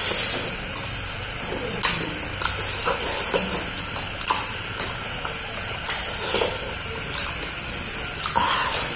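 Close-up eating sounds of a person chewing rice and fried fish: wet mouth smacks and irregular sharp clicks every half second or so.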